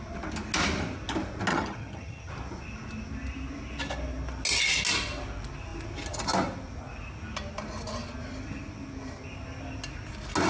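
Metal spatula clacking and scraping against an aluminium wok in short bursts, about five times, with quieter stretches between.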